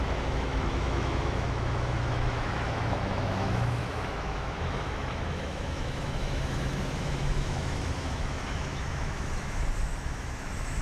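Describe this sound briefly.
Diesel engines of semi-trucks running as tractor-trailers roll past at low speed, their sound rising and falling.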